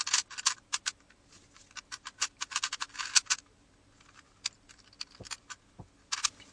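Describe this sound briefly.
Alpha Feng V 3x3 speedcube, freshly lubed with silicone oil, being turned by hand through a solve.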